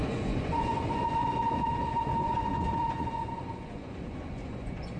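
Botchan Ressha, a diesel replica of a steam locomotive, sounds one steady whistle starting about a second in and lasting about three seconds, over the low rumble of the train.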